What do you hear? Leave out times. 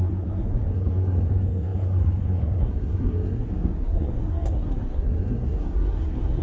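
Liebherr mobile crane's diesel engine running steadily under load, heard from inside the operator's cab as a low rumble and hum.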